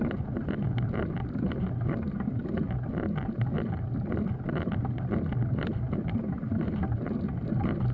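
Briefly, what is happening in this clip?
Mountain bike rolling over rough, wet asphalt, heard from a bike-mounted camera: a steady rumble of the knobby tyres with a constant run of small knocks and rattles from the bumps, and some wind on the microphone.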